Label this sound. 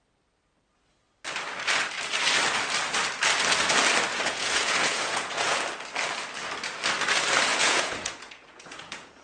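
packaging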